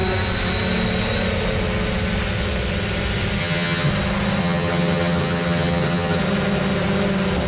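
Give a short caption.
3DR Solo quadcopter's electric motors and propellers humming steadily, heard from its own camera.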